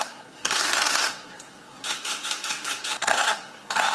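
Camera shutters firing in rapid continuous bursts, about five short runs of fast clicking with brief pauses between them.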